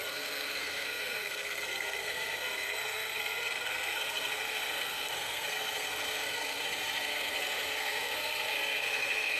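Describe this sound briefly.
Radio-controlled scale Cat wheel loader driving and working its bucket: a steady whine of its small electric motors and gearing throughout, with a lower hum that cuts in and out several times.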